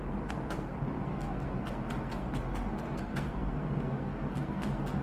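A felting needle stabbing again and again through a tuft of wool into a foam sponge, a short click at each stab, about three a second.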